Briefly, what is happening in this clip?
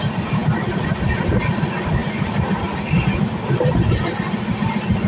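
Passenger train running along the track, heard from on board: a steady low rumble of wheels on rails and rushing air.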